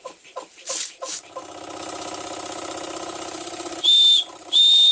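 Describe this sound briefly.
Small brass boiler whistle on a live-steam model vertical steam engine, blown in three short toots.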